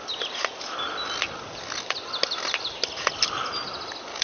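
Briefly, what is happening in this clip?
Knife carving a peeled wooden plug by hand.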